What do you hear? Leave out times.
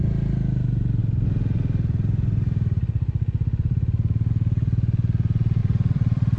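Single-cylinder motorcycle engine running steadily under throttle while the bike is ridden two-up over a rough dirt track.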